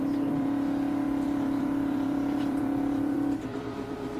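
Kit-built MakerBot 3D printer's stepper motors whining with one steady tone that cuts off about three seconds in, leaving a fainter, different tone. The printer has just begun a job and is starting to lay down the raft.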